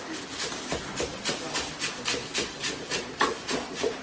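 A long pestle pounding dry roasted ingredients in a mortar, a steady run of short strokes at about three to four a second.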